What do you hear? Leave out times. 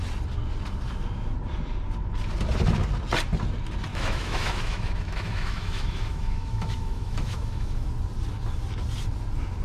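A rag wiping down a work counter with mineral spirits: irregular rubbing and scrubbing strokes over a steady low hum with a faint high tone.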